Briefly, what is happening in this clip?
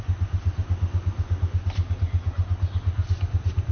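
A small engine idling steadily.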